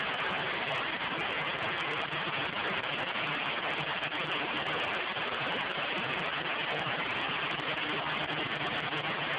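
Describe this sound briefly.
Wood-screw slotting machine running steadily as it slots the points of wood screws: a loud, continuous mechanical noise with a low hum underneath.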